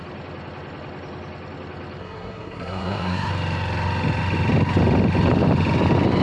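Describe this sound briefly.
Motorcycle engine idling.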